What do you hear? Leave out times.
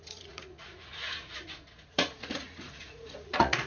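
Eggs being cracked on the rim of a plastic bowl and broken open by hand.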